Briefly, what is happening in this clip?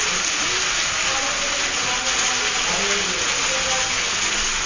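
Steady hiss with faint, indistinct voices underneath.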